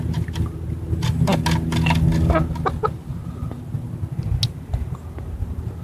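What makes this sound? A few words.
chicken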